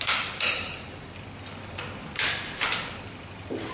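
Short snaps and rustles of a rubber band being stretched around a plastic piston block on a hydraulic disc-brake caliper: four sharp sounds, two near the start and two about halfway through.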